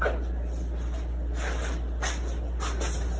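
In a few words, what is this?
panting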